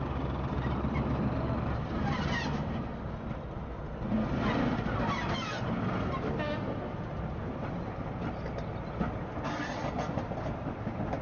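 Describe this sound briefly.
Class 14 diesel-hydraulic shunting locomotive D9555, its diesel engine running and getting louder as it approaches and passes along the track.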